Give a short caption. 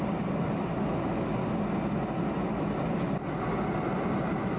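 Steady cabin noise of a Boeing 747-400 in cruise: a constant low drone of engines and airflow heard from a window seat.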